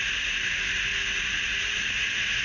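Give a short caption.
Snowmobile running at a steady cruise, heard from on board: a constant hiss with a faint engine tone underneath that drifts slowly in pitch.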